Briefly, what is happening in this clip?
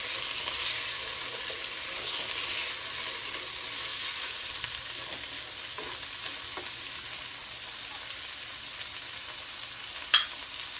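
Chicken, carrot and pea stir-fry sizzling in a nonstick wok as it is stirred and turned with a slotted spatula that scrapes against the pan.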